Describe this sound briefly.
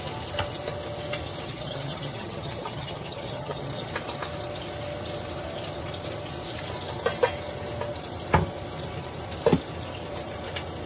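Ribeye steak sizzling steadily as it sears in a hot frying pan.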